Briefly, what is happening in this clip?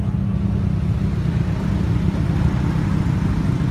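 Road traffic from passing motorbikes and motorbike-drawn tuk-tuks.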